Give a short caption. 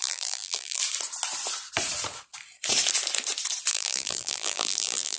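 Thin clear plastic bag crinkling and crackling as it is handled and pulled open.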